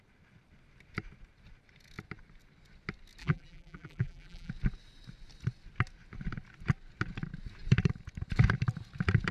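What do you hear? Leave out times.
Santa Cruz V10 downhill mountain bike running fast down a dirt trail: tyres on dirt, wind rumbling on the microphone, and many sharp rattles and knocks from the bike over bumps.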